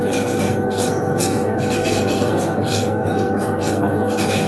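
Marker pen writing on a whiteboard: a string of short, faint, scratchy strokes as a word is written, over a faint steady hum.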